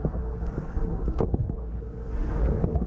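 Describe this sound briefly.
Portable dishwasher running, heard from inside the tub: the wash pump hums steadily under a rush of spraying water, with irregular sharp taps as spray hits the camera.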